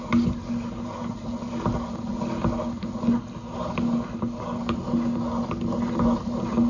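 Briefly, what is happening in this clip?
Hand-cranked metal meat grinder being turned, its auger grinding banana choco pie through the cutting plate.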